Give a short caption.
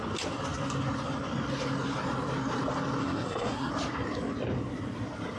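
Boat engines idling steadily, with a few sharp knocks.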